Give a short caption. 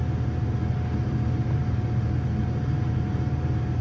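Boeing 787-9's GEnx-1B turbofan engines heard from inside the cabin during the climb: a loud, steady low drone with a thin steady tone above it, unchanging throughout.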